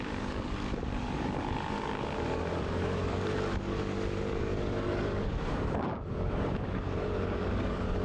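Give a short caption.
Engine of a moving vehicle running over steady road and wind noise. The engine pitch climbs and drops several times as it speeds up and slows.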